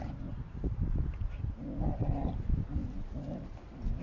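Dogs play-fighting, a pug, a bassador and an Australian shepherd, growling in short rough spells as they wrestle.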